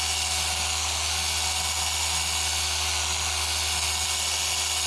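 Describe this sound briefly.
Rupes BigFoot machine polisher with a small foam pad starting up.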